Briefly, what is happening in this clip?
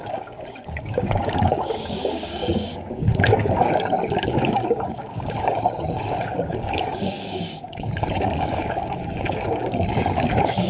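Scuba diver breathing through a regulator underwater.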